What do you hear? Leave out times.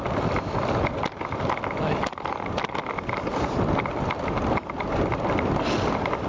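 Riding a bicycle along a paved path: steady wind rush on the microphone with frequent rattles and knocks from the bike over the pavement.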